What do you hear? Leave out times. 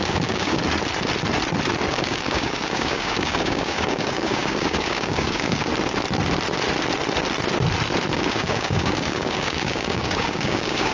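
Many firecrackers and fireworks going off at once, the rapid pops so dense that they merge into a steady crackle.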